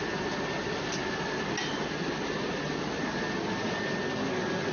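Steady engine drone with a thin, steady high whine running through it, and two sharp clicks a little over a second and about one and a half seconds in, the second louder.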